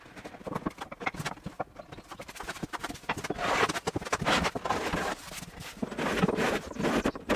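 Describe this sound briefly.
Hand tools working the edges of a solid hardwood desk top to put a small chamfer on them: repeated, irregular scraping and rasping strokes of steel and abrasive along the wood.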